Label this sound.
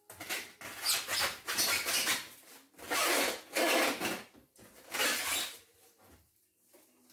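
packaging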